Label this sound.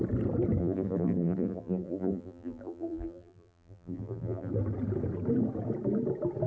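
aquarium bubbles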